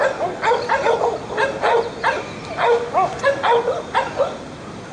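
Dogs barking repeatedly, about three barks a second, stopping about four and a half seconds in.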